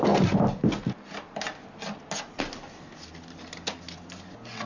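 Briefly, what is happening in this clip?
Handling lumber and tools on an old wooden subfloor.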